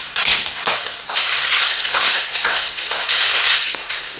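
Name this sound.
rustling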